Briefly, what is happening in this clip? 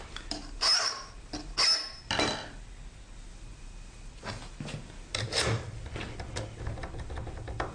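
Metal clicks and scrapes from a blank impression key being worked in an Asec euro-profile lock cylinder.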